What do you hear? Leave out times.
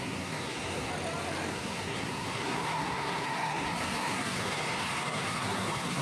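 Diesel engine of an Escorts HY12 pick-and-carry crane running, its speed stepping up and down several times as it lifts a bulk bag.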